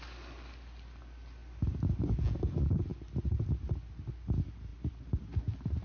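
Microphone handling noise: a dense run of irregular low thumps and bumps starting about one and a half seconds in, then scattered single thumps.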